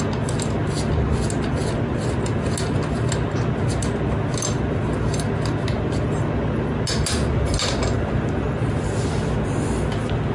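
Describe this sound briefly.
Irregular light metallic clicks and taps as chainring bolts and an aluminium chainring are handled and fitted by hand onto a Shimano Deore crank, over a steady low hum.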